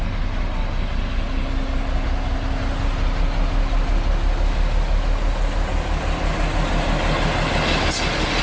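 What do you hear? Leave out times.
T435-class diesel locomotive running with a steady engine drone as it approaches hauling a coach, growing louder as it nears.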